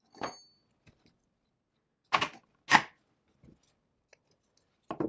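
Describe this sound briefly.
Small metal carburetor parts of a McCulloch 99 chainsaw clicking and clinking as they are handled, slid onto the throttle shaft and set down on a wooden workbench. The taps come irregularly.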